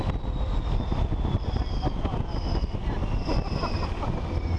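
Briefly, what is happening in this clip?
Wind rushing over the microphone and the rumble of a Test Track ride vehicle speeding around the outdoor high-speed loop, with a whine that falls steadily in pitch as the vehicle slows.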